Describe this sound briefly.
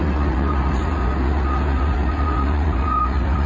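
Fire engine's engine running as the rig manoeuvres.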